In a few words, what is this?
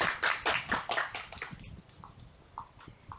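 applause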